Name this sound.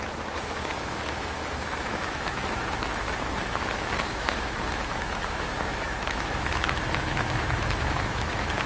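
rain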